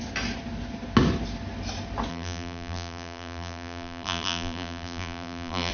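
Chopsticks clicking and scraping against bowls and plates as people eat: a few light, irregular clinks.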